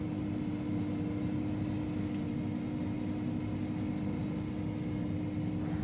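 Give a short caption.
Versatile RSM 1403 self-propelled forage harvester working under load, its engine and chopper running with a steady, even drone as it cuts standing green crop and blows it into a trailer, a tractor running alongside.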